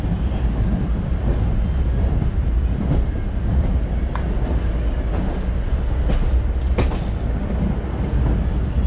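Chennai MRTS electric suburban train running along the track: a steady, loud rumble of wheels on rail, with two sharp clacks about four and six and a half seconds in.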